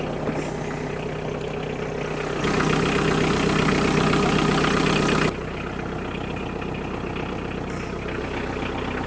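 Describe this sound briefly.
Tractor engine idling steadily.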